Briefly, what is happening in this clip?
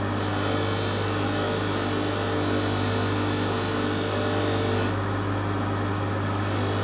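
Bench polishing motor running with a steady hum while a small metal watch-bracelet part is pressed against its spinning cloth buffing wheel, giving a hissing rub.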